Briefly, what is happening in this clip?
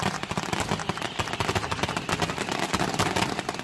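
Sanseverese-style ground fireworks battery firing: a dense, unbroken rapid-fire crackle and banging of firecrackers and low bursts, steady in loudness throughout.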